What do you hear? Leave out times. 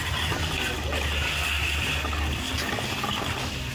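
Rotary bottle turntable running with a steady low hum, and scattered light clicks as empty plastic bottles knock against each other and the stainless steel guide rail.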